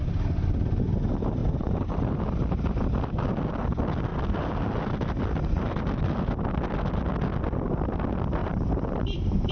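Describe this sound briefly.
Steady rumble and road noise of a small open-framed rickshaw van moving along a paved road, with many small rattles.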